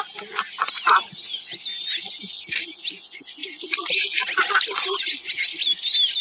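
Grassland dawn ambience: many birds whistling and chirping over a steady high insect trill, with a couple of sharp clicks in the first second.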